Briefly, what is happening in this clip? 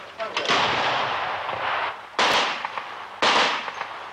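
Heavy weapons firing single shots.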